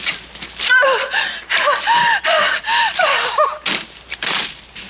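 A woman's strained gasps and grunts of exertion, short cries that rise and fall, mixed with sharp rustling bursts as tree branches are torn and thrashed.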